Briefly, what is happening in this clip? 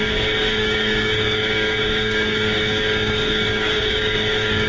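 Johnson Seahorse 15 hp outboard motor running at a steady, unchanging speed, pushing a small inflatable boat along, with water and wind noise under it.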